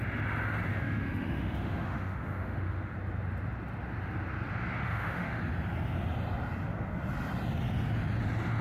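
Traffic passing on a nearby road: engine and tyre noise that swells and fades about three times, over a steady low hum.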